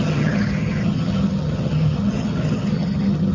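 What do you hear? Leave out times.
Honda Integra DC5's four-cylinder engine heard from inside the cabin while lapping a circuit.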